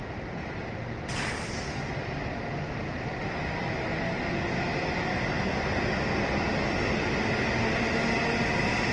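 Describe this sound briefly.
W7 series Shinkansen train pulling out of the station.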